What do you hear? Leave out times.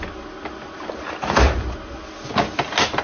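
Hard plastic clunks and knocks as cordless drills are set down into a Milwaukee Packout toolbox and plastic cases are stacked onto it. Irregular sharp knocks with short pauses between them.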